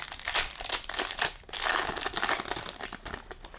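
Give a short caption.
Foil wrapper of a hockey card pack crinkling as it is torn open and peeled off the cards.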